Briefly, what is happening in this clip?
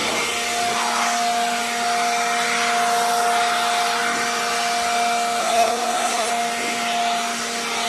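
Worx electric leaf blower running steadily at full speed, a high motor whine over a loud rush of air, blowing water off a car's wheel.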